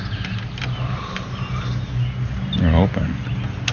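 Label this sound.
handling clicks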